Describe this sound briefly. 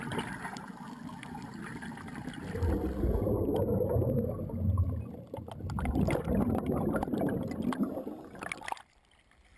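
Underwater water noise heard through a camera housing during a night dive: bubbling and water movement, in several short clips that cut in and out.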